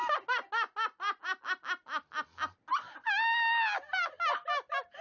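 A woman's voice doing a high-pitched vocal bit: a fast run of short syllables, about six a second, one long held high note in the middle, then more quick syllables.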